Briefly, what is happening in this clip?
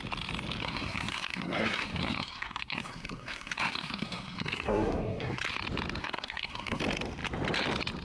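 Long-distance ice skates on natural lake ice: the blades scrape and hiss across the ice in repeated strokes, with crackling scratches.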